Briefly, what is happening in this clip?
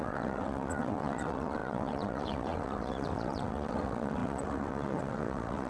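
Boeing 777-200 jet engines at takeoff power heard from a distance: a steady low rumble as the airliner rolls down the runway, lifts off and climbs away. Faint bird calls sound over it.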